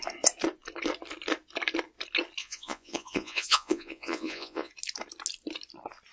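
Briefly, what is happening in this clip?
Close-miked chewing and crunching of food.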